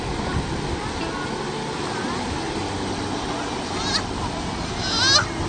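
Creek water running steadily over a small rocky cascade. Near the end a child's high-pitched squeal or call comes twice, the second louder.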